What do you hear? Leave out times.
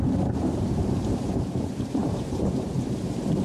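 Heavy downpour: dense, steady rain noise with a deep rumbling low end.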